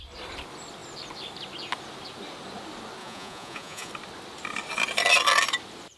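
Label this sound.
cutlery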